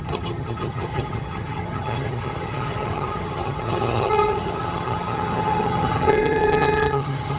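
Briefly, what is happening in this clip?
Coach bus engine running hard with its exhaust loud.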